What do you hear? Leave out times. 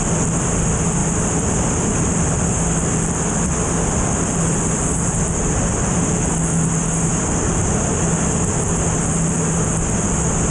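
Single-engine propeller airplane in level flight: a steady, unchanging engine and propeller drone with a steady high whine over it, mixed with wind rushing over the tail-mounted camera.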